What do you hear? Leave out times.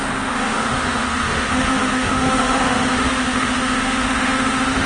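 Hubsan X4 H501S quadcopter's four brushless motors and propellers whining steadily in flight, heard close up from a camera mounted on the drone. Several tones drift up and down in pitch as it manoeuvres.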